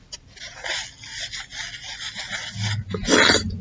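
A sheet of paper rustling and rubbing close to the microphone. Near the end comes a short, loud rush of noise.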